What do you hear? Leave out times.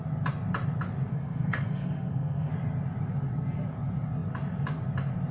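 Chef's knife sawing through a baked sesame-and-raisin fekkas log, its crisp crust crackling in three short runs of sharp clicks.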